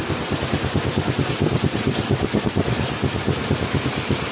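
Honda Wave motorcycle's single-cylinder four-stroke engine idling through its stock exhaust, which has three holes drilled in it, giving a quick throbbing exhaust beat. The pipe is not fully tightened at the cylinder head.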